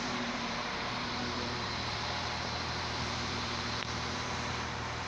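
Diesel engine of a CAF diesel multiple unit running steadily, a low even drone with a hiss over it.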